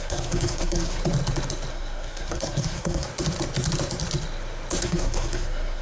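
Typing on a computer keyboard: a quick, steady run of keystrokes that thins out and stops a little before the end.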